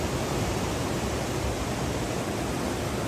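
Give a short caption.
Smith River in flood: fast, muddy water rushing and churning over rapids and around a concrete bridge pier, a steady, unbroken rushing noise.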